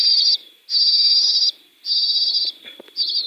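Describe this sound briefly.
Pitta nestlings begging from their nest.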